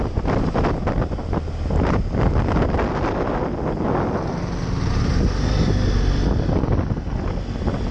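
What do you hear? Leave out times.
Wind buffeting hard on the microphone of a camera on a motorcycle riding at road speed, with the bike's engine running underneath. The noise is steady and loud, with constant gusty fluttering.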